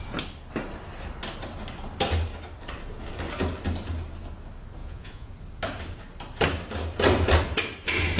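Irregular metal clicks and knocks of a speed handle and socket working the governor cover bolts on a THM-125C transmission case, coming thicker in the last few seconds.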